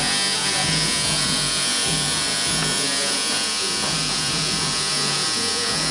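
Electric tattoo machine buzzing steadily as the needle works ink into skin.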